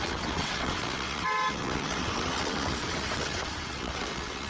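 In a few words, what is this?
road traffic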